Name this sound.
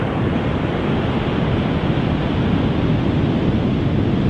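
ocean waves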